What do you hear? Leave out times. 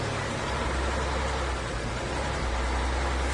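Praga V3S army truck's air-cooled six-cylinder Tatra diesel heard from inside the cab while driving, a loud, steady low drone.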